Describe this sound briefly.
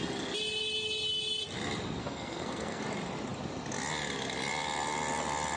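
Motorcycle engines running in street traffic: a 49cc mini petrol dirt bike ridden among full-size motorcycles.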